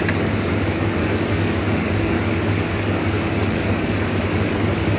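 Steady low hum with hiss, unchanging throughout: background noise with no event in it.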